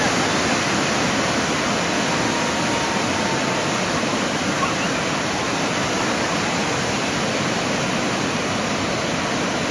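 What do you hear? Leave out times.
Tidal bore on the Dordogne sweeping up the river: a steady, loud rushing of churning, breaking water.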